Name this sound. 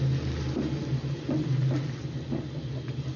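frying pan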